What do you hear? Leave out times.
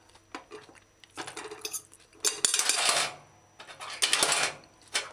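Metal fork scraping and clinking against a ceramic plate in a string of separate strokes.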